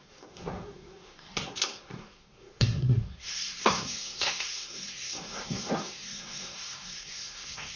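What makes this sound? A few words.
scraping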